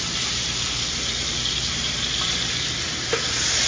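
Bone-in pork loin searing in its own melted fat in a pan: a steady sizzle that swells louder near the end, with one short knock a little after three seconds in.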